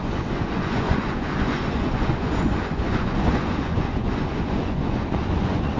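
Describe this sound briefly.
Suzuki GSF1250 Bandit motorcycle on the move: a steady rush of wind on the microphone over engine and road noise, without any sharp changes.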